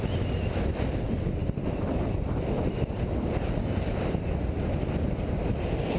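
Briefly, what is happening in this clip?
Wind rushing over an action camera's microphone during a fast downhill ski run, with the skis sliding on packed snow.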